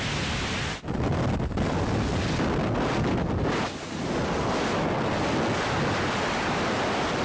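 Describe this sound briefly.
Freefall wind noise from skydiving: a loud, steady rush of air on the microphone.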